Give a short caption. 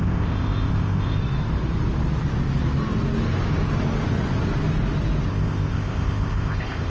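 Busy street traffic of motorbikes, scooters and cars passing with a steady engine rumble, broken by short horn toots.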